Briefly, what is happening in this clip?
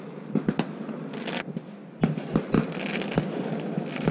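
Fireworks going off.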